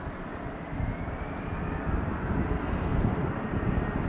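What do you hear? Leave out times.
Airbus A350-900 airliner's Rolls-Royce Trent XWB jet engines on final approach and landing: steady jet engine noise with a faint whine.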